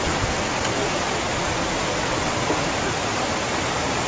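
Steady, even rushing noise with no breaks or strokes, the kind made by fast water or by wind.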